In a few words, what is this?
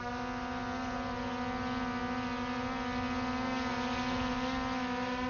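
drone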